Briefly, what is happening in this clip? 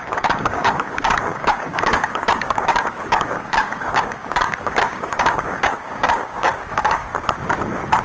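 Hooves of two horses, an Arabian and a Friesian, clattering on a tarmac lane at a trot.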